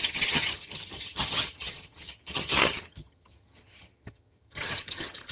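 Clear plastic wrapping crinkling and rustling as a plastic-bagged aluminium tripod is handled, in irregular crackly bursts. A short near-quiet lull a little past halfway is broken by two light knocks before the crinkling resumes.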